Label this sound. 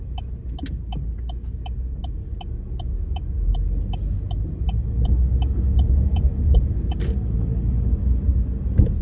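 car interior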